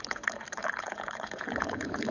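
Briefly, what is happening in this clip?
Hot drink poured in a long, steady stream from a stainless steel vacuum flask into a mug.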